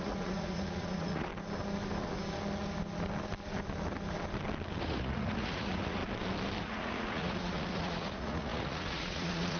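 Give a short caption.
DJI Phantom quadcopter's brushless motors and propellers buzzing steadily, the pitch wavering slightly as the motor speed changes.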